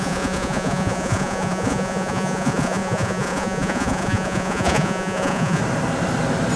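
Steady mechanical hum of a powered-up Hardinge CHNC4 CNC chucker lathe and its control cabinet, with one sharp click about four and a half seconds in.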